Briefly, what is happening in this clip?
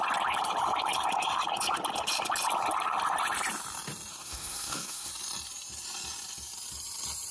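Steam pipe of a Miele CVA 620 built-in coffee machine steaming milk in a stainless jug. It spits and crackles as the steam starts.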